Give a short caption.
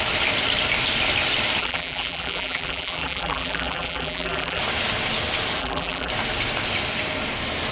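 Boneless chicken pieces sizzling in hot olive oil in a nonstick frying pan as they are laid in to shallow-fry: a steady crackling hiss that slowly dies down.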